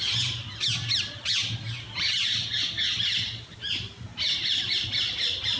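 Birds calling: quick, sharply sweeping high calls in the first half, then a fast run of repeated notes, several a second, near the end.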